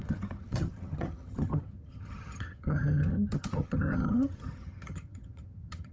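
Irregular clicks and crinkles of plastic shrink-wrap being worked at with a retractable utility knife to open a board game box. A man's voice murmurs briefly twice in the middle.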